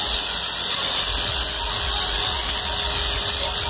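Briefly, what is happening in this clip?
Backpack sprayer's lance spraying liquid onto rose bushes, a steady hiss, with wind rumbling on the microphone.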